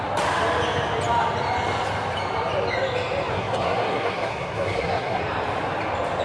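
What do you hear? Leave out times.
Badminton rackets striking a shuttlecock in a rally, a string of sharp cracks at irregular intervals, with players' footwork on the court, in a large echoing hall.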